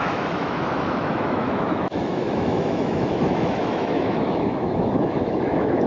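Ocean surf washing over a rock ledge, with wind buffeting the microphone: a loud, steady rushing rumble.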